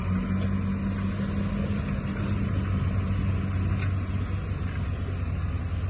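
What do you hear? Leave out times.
Bulldozer's diesel engine working under load: a low, steady running note that steps up and down in pitch several times as the load changes, with a few brief drops in level.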